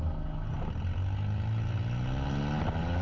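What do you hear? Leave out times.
Demolition derby van engines revving hard, their pitch rising and falling again and again as the vans accelerate and back off, over a constant loud engine rumble.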